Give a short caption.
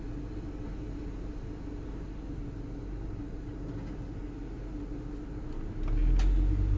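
2016 Ram ProMaster City van's 2.4-litre four-cylinder engine running at low speed, heard from inside the cab as a steady low rumble with a held hum.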